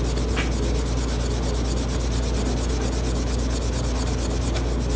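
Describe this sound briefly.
Metal polish being buffed by hand onto a bare steel pistol slide (a Taurus 709 Slim): a soft, steady back-and-forth rubbing, over a low steady hum. The slide has been stripped of its black finish and is being polished toward a mirror shine.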